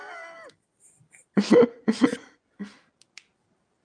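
Laughter: a wavering, high-pitched laugh at the start, then a few short bursts of laughing about two seconds in.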